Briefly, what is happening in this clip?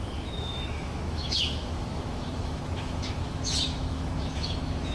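Outdoor summer ambience.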